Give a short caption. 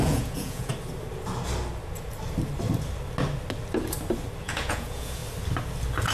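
Handling noise from a projector power-supply circuit board and soldering iron on a hard workbench: scattered light clicks and clinks.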